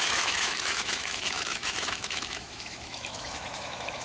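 Steak frying in butter in a pan, a steady sizzle with small crackles, just after being turned over; it eases off after about two and a half seconds.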